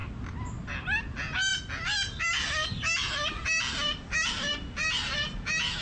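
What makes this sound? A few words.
bird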